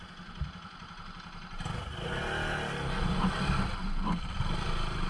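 Bajaj Pulsar NS200's single-cylinder engine running low, then revving up and pulling harder from about two seconds in on a muddy dirt trail.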